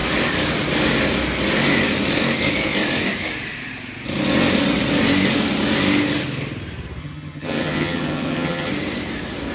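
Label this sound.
motor scooter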